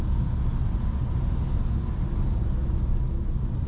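Inside the cabin of a Volkswagen Passat cruising at about 120 km/h on a wet motorway: steady low tyre and road rumble with the hiss of rain and spray.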